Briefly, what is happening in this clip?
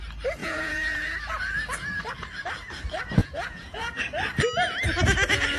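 Human laughter, a mix of snickers and chuckles.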